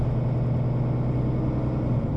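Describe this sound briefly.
Mercedes-Benz O 530 Citaro city bus engine running while the bus is driven. Its note shifts down and back up a few times, with a few short clicks and rattles.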